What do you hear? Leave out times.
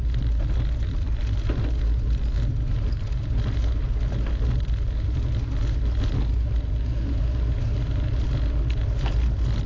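Mountain bike rolling along a dirt trail: a steady low rumble of wind on the microphone and tyre noise, with many small rattles and knocks.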